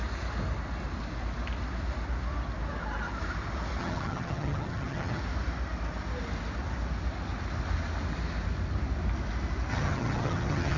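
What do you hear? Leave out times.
First Fleet-class Sydney ferry's diesel engines and propellers churning the water as it comes in to berth.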